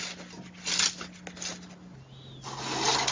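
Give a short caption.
Thick slime being squeezed, pulled and pressed by hands in a glass bowl.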